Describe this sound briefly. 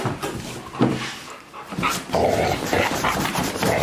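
Golden retriever panting as it tugs at a strap on a sheet of cardboard, with irregular scraping and rustling of the cardboard under its paws and mouth.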